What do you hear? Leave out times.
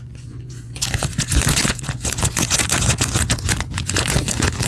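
Snack packaging being handled and torn open.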